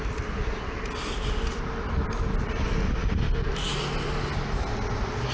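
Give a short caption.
Steady low rumble of urban outdoor background noise, with faint voices now and then.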